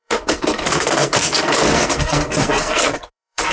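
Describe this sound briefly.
Clear plastic blister pack crinkling and crackling as it is handled and pried open, a dense run of small clicks and crackles in several stretches broken by short dead silences.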